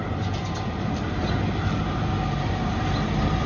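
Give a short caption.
A light box truck's engine running as it drives slowly up toward and past.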